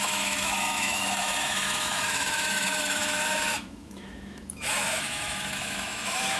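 Small motor drive of an RC submarine depth stabilizer's equalizing tank whirring as it moves the weight along the tube. It cuts off abruptly about three and a half seconds in as the weight reaches an end sensor, gives a click about a second later, and starts whirring again.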